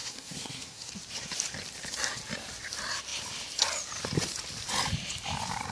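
Labrador–American bulldog cross making short, irregular breathing and mouth sounds as she plays with a ball on grass, a few louder ones in the second half.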